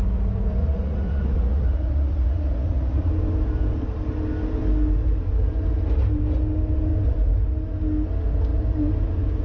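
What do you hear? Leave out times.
Tigercat log loader's diesel engine and hydraulics running under load, heard inside the cab.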